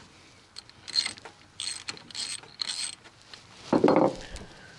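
Ratchet wrench backing out the 14 mm front differential drain plug: a sharp crack as the plug breaks loose, then several short ratcheting strokes, and a louder clatter about four seconds in.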